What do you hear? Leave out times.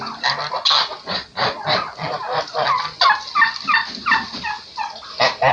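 A flock of domestic white geese honking, a long string of short calls one after another.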